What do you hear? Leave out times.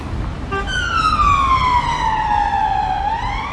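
Police car siren in a slow wail.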